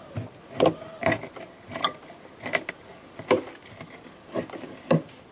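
A knife chopping down through a large wels catfish's body and spine into the wooden board beneath, cutting it into cutlets: about seven sharp knocks at uneven intervals.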